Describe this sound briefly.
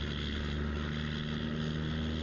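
Kenworth T800 semi tractor's diesel engine pulling a loaded lowboy. It climbs steadily in pitch in each gear, with brief breaks in power and a drop in pitch at several upshifts.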